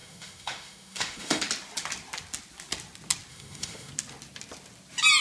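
Dogs' claws clicking and scrabbling on a hardwood floor as they play, in irregular quick taps, with a short high squeak near the end.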